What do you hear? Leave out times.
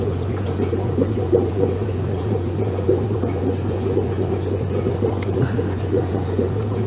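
Aquarium water bubbling and trickling, as from an air-driven sponge filter, over a steady low hum.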